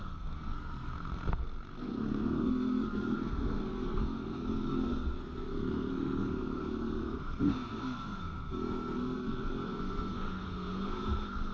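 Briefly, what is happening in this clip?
Suzuki LTR 450 quad's single-cylinder four-stroke engine running under throttle while riding, its pitch rising and falling several times as the rider opens and closes the throttle and shifts.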